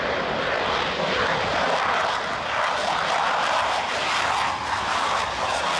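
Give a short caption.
Eurofighter Typhoon fighter jets' twin turbofan engines roaring loudly and steadily at takeoff power through the takeoff run and the climb-out.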